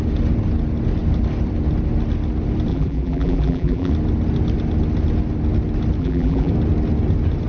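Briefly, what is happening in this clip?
Boeing 787 Dreamliner heard from inside the cabin while rolling on the ground: the steady low rumble of its General Electric GEnx-1B engines and wheels, with a steady hum over it.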